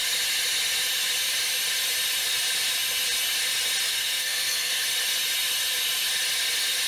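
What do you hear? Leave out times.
MAPP gas torch burning with a loud, steady hiss, heating the file-steel blade for hardening.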